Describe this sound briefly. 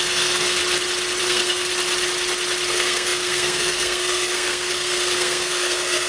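Cordless drill running steadily with a core bit grinding a hole into a glass bottle, with water running onto the cut. The drill's motor gives a steady whine under an even grinding hiss.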